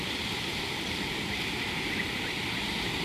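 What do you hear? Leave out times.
Steady rushing outdoor background noise of wind on the microphone.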